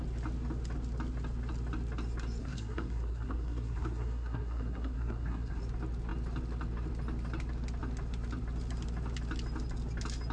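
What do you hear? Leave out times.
The diesel engine of a compact tracked loader running steadily under load, heard from inside its cab, with a constant stream of clicks and rattles as the machine pushes dirt and brush.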